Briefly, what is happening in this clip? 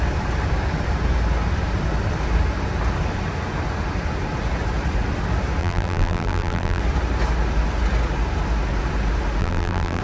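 Boeing 747-400 landing rollout heard from inside the cockpit.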